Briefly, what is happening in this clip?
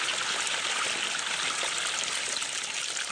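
Water gushing from a pipe, splashing over hands and into a wide metal basin while crabs are washed.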